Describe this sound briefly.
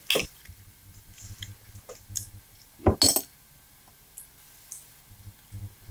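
Close-up eating sounds of a man taking spoonfuls of borscht.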